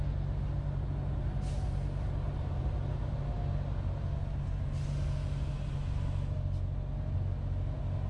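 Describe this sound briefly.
Steady low drone of a MAN TGX 18.470 truck's straight-six diesel engine and road noise inside the cab while driving at a steady pace. A few short hisses sound over it.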